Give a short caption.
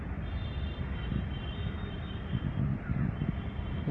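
Indian Railways WAP-4 electric locomotive hauling an express at low speed: a steady low rumble with a thin high whine above it.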